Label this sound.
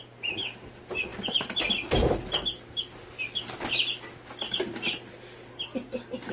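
chick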